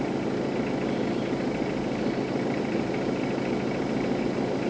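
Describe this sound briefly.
Vehicle engine idling steadily: an even low hum under a constant hiss.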